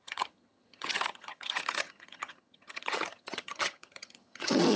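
Clear plastic packaging bag crinkling in irregular bursts as it is handled and opened, with a louder stretch of rustling near the end.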